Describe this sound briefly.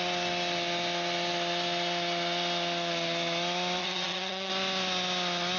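STIHL MS251 two-stroke chainsaw running at high throttle while bucking a dead, barkless tree trunk into pieces.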